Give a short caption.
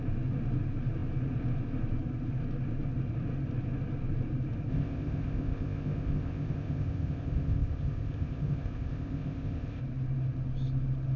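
Steady low drone of a car cruising at motorway speed, heard from inside the cabin: engine and tyre noise with no change in pace.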